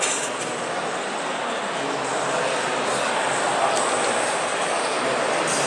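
Steady background noise of a busy exhibition hall: an even hum with no distinct events, getting slightly louder.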